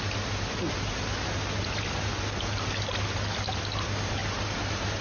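Steady, even hiss with a low hum underneath and a few faint ticks.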